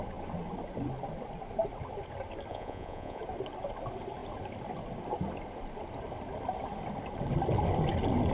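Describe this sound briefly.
Scuba diver breathing through a regulator underwater.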